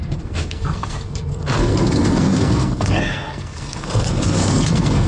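Car batteries being grabbed and shifted across a metal checker-plate floor: scraping and knocking, loudest about one and a half seconds in and again near the end, over a steady low rumble.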